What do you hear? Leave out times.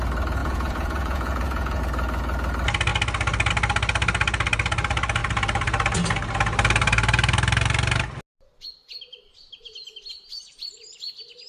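Vehicle engines idling and running, in several segments that cut abruptly one into the next.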